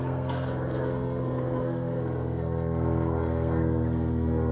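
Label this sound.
airplane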